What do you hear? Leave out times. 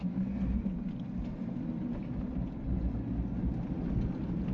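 A Suzuki Jimny heard from inside the cabin, crawling over a rough forest track: its engine drones steadily under tyre and track noise, with scattered knocks and rattles from the bumpy ground.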